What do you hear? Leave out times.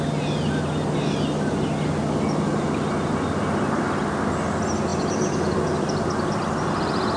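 Many short, high bird chirps and peeps scattered throughout, over a steady low hum.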